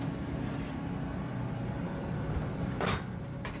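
Commercial convection oven's fan running with a steady low hum while sheet pans of bagels are pulled from its racks. A single sharp knock sounds about three seconds in.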